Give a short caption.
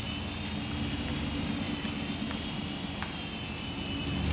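Syma S107 toy helicopter's small electric motors and rotors whirring, a high whine that wavers in pitch as the throttle changes.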